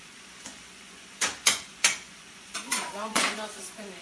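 Pots and utensils clattering at a kitchen stove: three sharp clinks in quick succession about one and a half seconds in, followed by a short stretch of voice near the end.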